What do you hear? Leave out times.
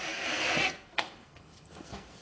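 A ratchet tightening fasteners in a car's engine bay, in several short bursts of rapid clicking with a few single clicks between them.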